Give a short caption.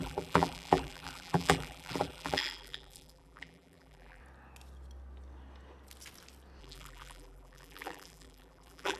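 A wooden spatula stirs and scrapes kimchi, meat and rice in a small nonstick pan over a gas flame, with rapid knocks and clacks over a light frying sizzle.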